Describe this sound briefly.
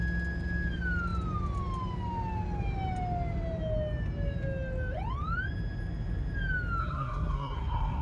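American police car siren on a wail.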